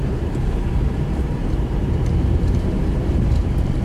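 Inside a car's cabin while driving slowly on a gravel road: a steady low rumble of the engine and tyres on the gravel.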